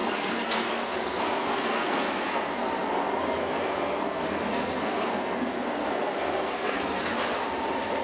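SMRT C151 metro train in motion, heard from inside the car: a loud, steady running noise of wheels on rail and motors.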